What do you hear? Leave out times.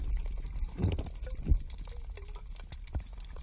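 Water gurgling and sloshing heard underwater, with a low rumble and irregular short surges.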